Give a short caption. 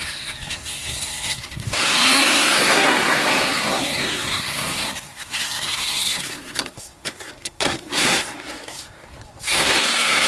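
Traxxas Summit RC monster truck's electric motor and drivetrain whining in bursts as the throttle is worked on and off, the pitch rising and falling with speed, with short gaps between bursts.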